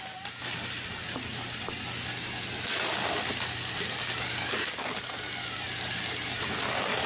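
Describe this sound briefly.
Small motor of a battery-powered toy train running steadily, with several sharp plastic clicks and knocks.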